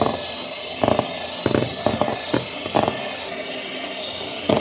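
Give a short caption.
Electric hand mixer running at speed, its beaters whipping cream in a plastic bowl, with a steady high motor whine and several sharp knocks as the beaters hit the bowl. The cream is being beaten stiff.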